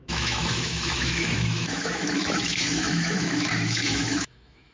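Water running from a tap into a sink, with a couple of louder splashes as hands scoop water, as in washing the face. It starts suddenly just after the beginning and cuts off suddenly near the end.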